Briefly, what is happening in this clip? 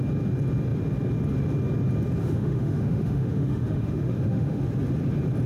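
Cabin noise of an Embraer 190 jet climbing after takeoff: a steady low rumble of airflow and its two underwing GE CF34-10E turbofan engines, with faint steady whining tones above it.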